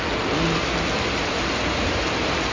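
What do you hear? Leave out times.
Steady rain falling on wet grass and a shallow muddy puddle, a continuous even hiss of drops that keeps on without a break.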